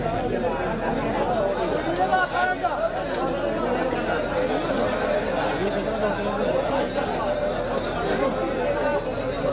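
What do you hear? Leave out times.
Crowd chatter: many voices talking over each other at once, steady throughout, with no single voice standing out.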